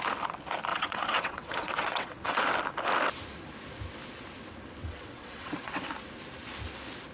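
Plastic bag crinkling and coarse salt rustling as salt is scattered over scallops in a tray, dense for about the first three seconds. Then it goes quiet apart from a few soft low knocks.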